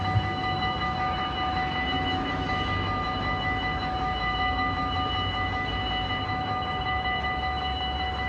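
Dutch level-crossing warning bells ringing steadily, several high tones held without a break, while the crossing's barrier arms come down: the warning that a train is approaching.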